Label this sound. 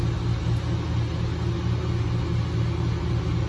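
engine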